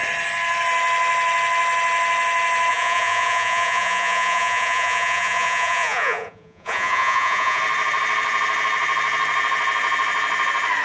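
Hi-Power 3500 electric trailer tongue jack's motor running under load with a steady whine, winding down to a stop about six seconds in, then starting again half a second later and running until it winds down near the end.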